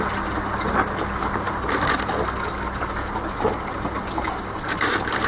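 Whole fresh mackerel laid by hand onto oiled aluminium foil on a barbecue grate: soft wet handling sounds and foil crackles, sharpest about one and a half seconds in and again near the end, over a steady hiss.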